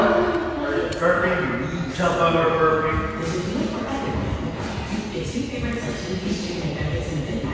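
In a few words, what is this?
speech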